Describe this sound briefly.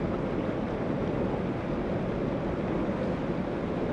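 Mountain river water rushing steadily, an even wash of flowing water with no breaks.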